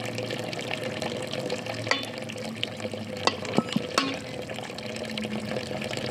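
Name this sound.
cooking utensils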